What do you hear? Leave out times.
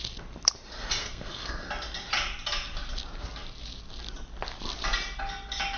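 Hex key clicking and scraping against 1/4-20 bolts and aluminium T-slot extrusion as the fasteners at a frame joint are turned.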